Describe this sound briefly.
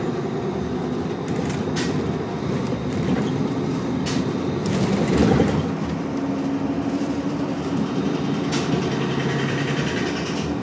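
A 2017 Nova Bus LFS city bus's Cummins L9 diesel engine running while the bus drives, heard from inside the passenger cabin: a steady engine hum that shifts in pitch now and then, with scattered knocks and rattles from the bus body.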